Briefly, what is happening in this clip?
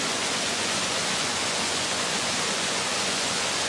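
Water rushing over small rocky waterfall cascades into a stream pool, a steady, even hiss.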